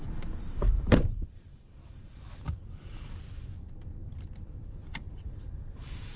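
Rear door of a Citroën C4 shutting with one heavy thud about a second in, cutting off the steady outdoor rumble. The cabin is then much quieter, with a few light clicks and rustles as a hand touches the rear seat and trim.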